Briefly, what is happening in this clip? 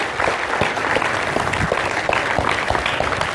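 Church congregation applauding: many hands clapping in a dense, steady wave.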